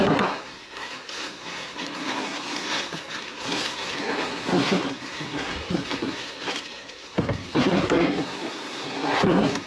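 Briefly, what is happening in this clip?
Thin plastic bag wrapping a heavy inverter crinkling and rustling as it is handled, with cardboard and foam packing rubbing, and several sharp thumps as the unit is lifted out of its box and set down on a stone countertop.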